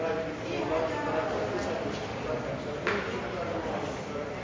Berlin, Kreuzberg, Möckernbrücke station - escalaotr
while waiting on the platform i notice a rattle filling the station, nicely reverberated off the walls and roof. the escalator on the other side of the tracks was making the sound. talks of the passengers, train arrives.
Berlin, Germany